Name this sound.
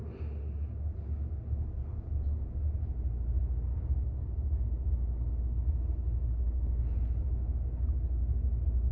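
elevator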